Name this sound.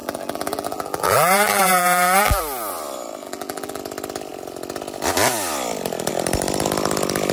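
chainsaw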